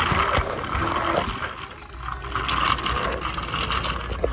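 Toy train cars rolling along plastic toy track: a steady whirr with a few small clicks as the wheels run over the track.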